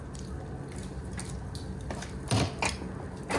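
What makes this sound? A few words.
handling noise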